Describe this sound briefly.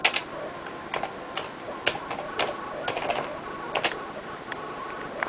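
Keys clicking on a computer keyboard, typed in short irregular runs as a username and password are entered at a login prompt.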